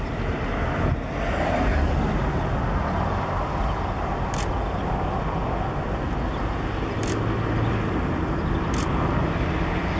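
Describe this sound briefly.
Steady, even rushing background noise.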